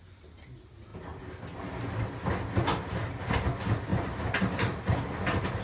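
Cat crunching dry biscuits from a plastic bowl, with irregular crackling chews and kibble clicking against the bowl, getting louder a second or two in.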